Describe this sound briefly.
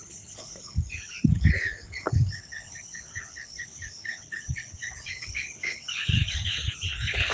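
Tropical outdoor ambience.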